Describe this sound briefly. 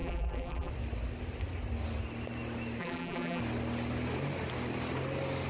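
Jet ski engine running at speed, a steady drone over the rush of water and spray.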